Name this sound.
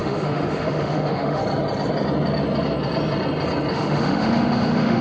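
RC car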